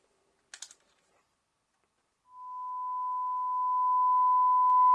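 A couple of small clicks as a test lead is clipped on, then a steady pure test tone from an audio signal generator comes through the HMV Stereomaster 2401's amplifier about two and a half seconds in, growing louder over a second or so as the volume is brought up, then holding steady.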